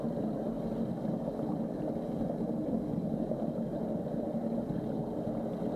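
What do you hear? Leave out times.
Steady, muffled underwater drone picked up through an action camera's sealed waterproof housing, with a low hum held at one pitch.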